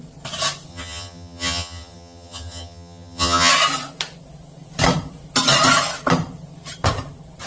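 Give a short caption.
Metal spatula scraping and tapping in a nonstick frying pan as grilled cheese sandwiches fry, with clinks of pans and utensils and some sizzling.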